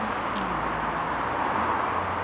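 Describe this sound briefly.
Steady hiss of road traffic.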